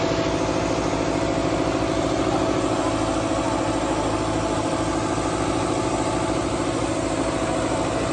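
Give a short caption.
Diesel engines of a Kubota and a New Holland tractor, hitched back to back for a tug-of-war pull, running steadily at an even speed.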